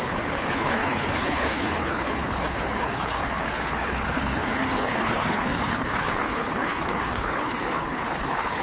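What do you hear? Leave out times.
City street traffic: a steady wash of car and road noise from passing vehicles.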